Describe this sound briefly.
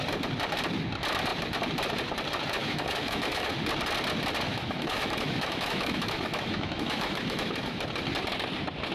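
Firecrackers packed inside a burning Ravana effigy going off in a dense, continuous crackle of rapid bangs.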